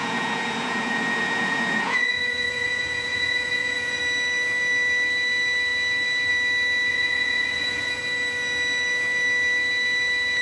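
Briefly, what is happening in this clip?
Electric ducted fan of an RC jet running at speed.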